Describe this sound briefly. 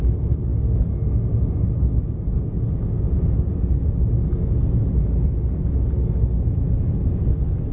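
Embraer 190's GE CF34-10E turbofan engines spooling up to takeoff power, heard from inside the cabin.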